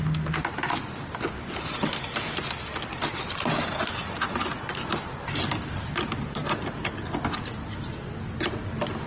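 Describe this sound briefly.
Irregular plastic clicks and knocks as the factory speaker is pried out of a Mercedes W205 rear door panel with a plastic trim tool.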